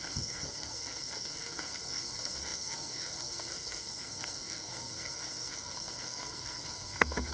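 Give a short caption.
Steady, high-pitched chorus of insects such as cicadas or crickets droning without a break.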